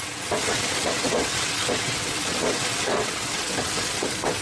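Taro stolons sizzling in hot mustard oil in a metal kadai, stirred with a wooden spatula that scrapes against the pan in repeated short strokes, the loudest near the end.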